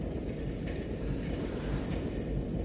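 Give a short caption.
Film soundtrack ambience of a night city street: a low, steady rumble like distant traffic and aircraft.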